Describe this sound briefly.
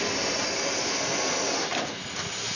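Double-headed narrow-gauge steam train rolling past at slow speed: steady rumble and clatter of wheels on rail, with steam hissing from the locomotives.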